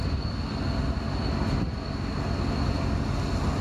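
Steady engine rumble with a constant high-pitched whine above it.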